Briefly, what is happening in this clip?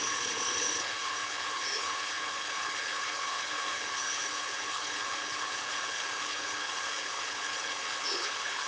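Metal lathe running while a cutting tool works copper bar stock, a steady machine whine with cutting noise.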